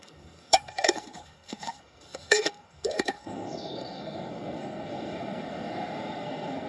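Several sharp metal clinks as a pot lid is set on a cookpot, then a steady rush of air for about four seconds as a metal blow tube blows into the wood fire under the pot. The rush stops abruptly near the end.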